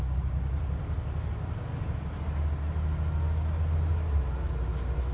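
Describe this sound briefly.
Scania N94UD East Lancs OmniDekka double-decker bus under way, heard from inside the passenger saloon.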